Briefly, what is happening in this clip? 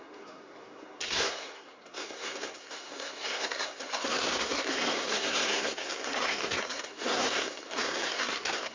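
A stainless-steel pot of sujebi (hand-torn dough soup) boiling hard, close to boiling over.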